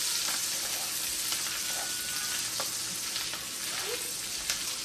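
Sausage slices sizzling as they sauté in a frying pan and are stirred with a spatula, with a few light clicks and scrapes of the spatula against the pan.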